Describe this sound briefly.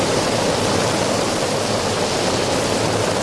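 Wind rushing over the microphone of a hang glider in flight: a loud, steady rush of air that eases for moments a few times.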